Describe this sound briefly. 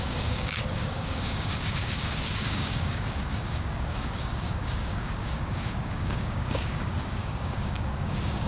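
Dry broom sedge grass rubbed and twisted between the hands, a steady rustling hiss as the fibers break down into fine tinder.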